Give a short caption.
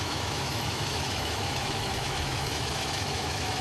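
Four turbofan jet engines of a C-17 Globemaster III running at low power: a steady whine over a broad rushing noise.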